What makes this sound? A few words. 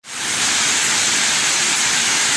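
rain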